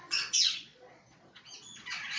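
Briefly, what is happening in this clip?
Long-tailed shrike singing: a rapid, harsh chattering of short squawks and chirps.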